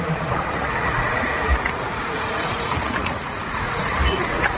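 Steady road traffic: engines and tyres of passing cars and trucks on a busy road, with a few short low thumps.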